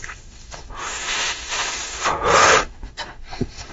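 A man drawing on a joint of cannabis: a long, faint, breathy inhale, then a short, louder breath out about two and a half seconds in.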